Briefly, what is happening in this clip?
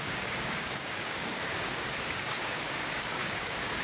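Steady rain hissing throughout.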